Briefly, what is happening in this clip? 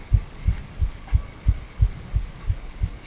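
Skateboard rolling over paving.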